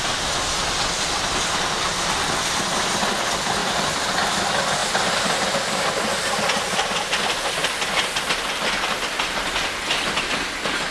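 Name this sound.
train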